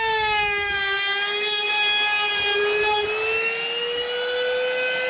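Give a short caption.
Compact trim router running at high speed, its whine dropping in pitch as the bit bites into the pine and rising again as the load eases.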